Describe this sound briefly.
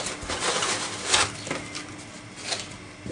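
Unboxing by hand: irregular rustling and crinkling of a cardboard box, soft foam packing and bubble wrap being pulled apart and unwrapped from a glass pyramid.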